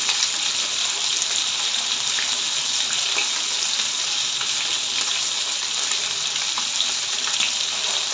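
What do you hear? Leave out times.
Fish steaks shallow-frying in oil in a nonstick pan.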